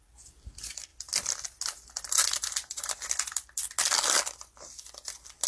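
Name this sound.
card pack wrapper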